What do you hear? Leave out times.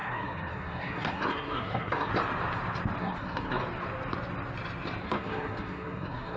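Tennis balls struck by rackets in doubles rallies.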